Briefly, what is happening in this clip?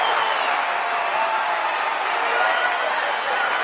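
Arena crowd cheering and shouting as a pinfall ends a wrestling match.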